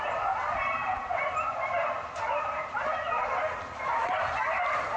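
Hunting dogs baying and barking, several calls overlapping without a break, as the dogs work a rabbit's trail.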